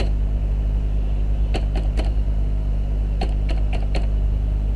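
A handful of computer keyboard keystrokes, single sharp clicks spread a second or so apart, as a phone number is typed. Under them runs a steady low electrical hum.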